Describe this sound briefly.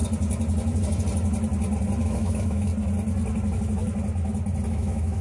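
Supercharged V8 of an IROC Camaro, a large blower standing up through the hood, running at a steady idle with a deep drone as the car creeps away.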